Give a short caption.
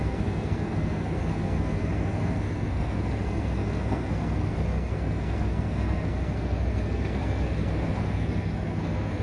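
Diesel power pack of a Cometto multi-axle transporter carrying a launcher crane, running steadily with a deep, even drone.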